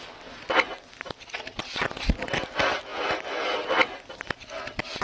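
Scuffs, scrapes and rustles of a person shifting about on a concrete garage floor, with a few sharp knocks, the loudest about two seconds in.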